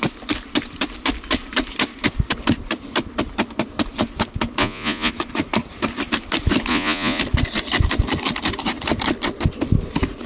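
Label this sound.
hoe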